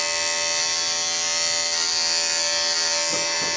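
Electric dog-grooming clippers running steadily at a constant pitch as they trim the fur on a dog's hind foot.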